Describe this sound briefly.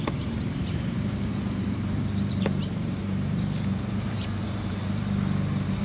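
A steady, low engine hum.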